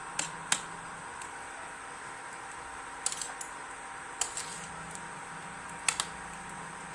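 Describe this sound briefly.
Scattered light clicks of a spoon tapping and scraping against a bowl while mixing sliced silk squash with egg, over a faint steady hum.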